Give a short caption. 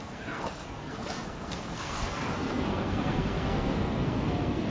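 Atlantic ocean surf.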